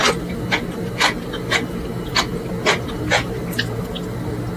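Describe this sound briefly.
Close-miked eating sounds of a person chewing mansaf, rice and lamb in jameed sauce.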